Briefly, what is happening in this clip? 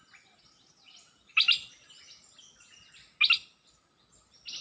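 Bulbuls calling in bursts of quick, bubbly chattering phrases, separated by silent gaps.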